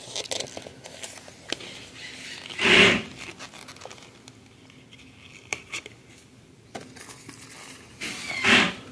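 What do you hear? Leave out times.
Plastic shrink-wrap being torn and peeled off a Blu-ray steelbook case.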